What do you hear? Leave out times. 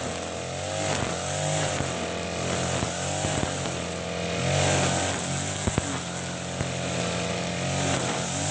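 Backpack brush cutter with an Ogawa GX35 single-cylinder four-stroke engine running at working speed, its nylon line cutting grass. The engine note is steady, dipping and rising a little in pitch.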